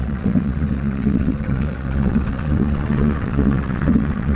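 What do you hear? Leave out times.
Roller coaster train running along its steel track: a steady, loud rumble of the wheels on the rails.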